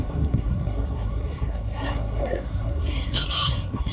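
A chicken clucking, with a louder burst of calls about three and a half seconds in, over a steady low rumble and faint voices.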